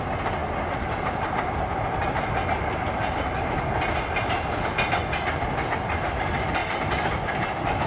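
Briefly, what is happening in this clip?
Freight train hauled by a 2TE10L twin-section diesel locomotive with two-stroke opposed-piston engines, running along the line as a steady rumble of engines and wagons that grows gradually louder as it approaches.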